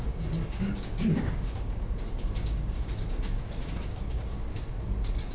Oxford Brookes University, Gypsy Lane, Oxford - Brookes Library Quiet Space
Short 10-minute meditation in the 'Silent Space' of the library at Oxford Brookes University (spaced pair of Sennheiser 8020s with SD MixPre6).
Oxford, UK, 4 February 2019, ~15:00